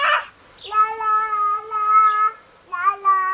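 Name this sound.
child singing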